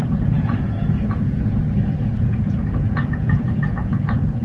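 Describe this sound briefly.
Tabby cat chewing and crunching dry kibble from a metal bowl: scattered small crunches and clicks.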